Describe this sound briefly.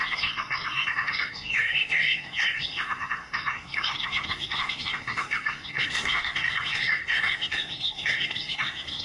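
Small songbirds chirping continuously: a dense run of rapid, high repeated notes that goes on without a break.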